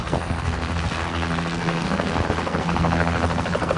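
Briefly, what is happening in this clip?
Bell 505 Jet Ranger X helicopter.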